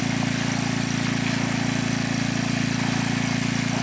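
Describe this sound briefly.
Engine of a large water pump running steadily, pumping water out of a lake, broken by two momentary dropouts.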